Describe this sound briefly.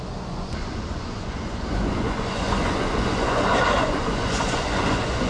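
Commuter electric trains passing along the tracks, wheels clattering on the rails with a heavy rumble.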